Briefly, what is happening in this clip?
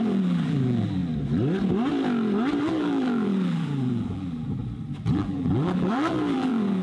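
Lamborghini Huracán's V10 engine revving as the car pulls away: revs rise and fall through upshifts.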